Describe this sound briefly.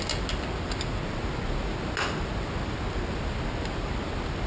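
Scattered small clicks and ticks of hand tools and engine parts being handled, over a faint steady hiss.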